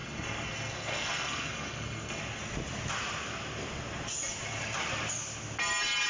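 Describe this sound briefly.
CNC circular cold saw running an automatic bar-cutting cycle.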